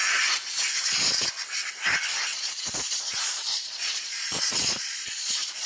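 Compressed-air blow gun hissing loudly and steadily as it blows dust off a tractor's air filter cover, with a few brief low thumps.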